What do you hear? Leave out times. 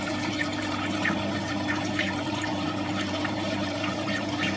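Aquarium filter running: steady water splashing and bubbling with many small pops, over a low steady hum from the pump motor.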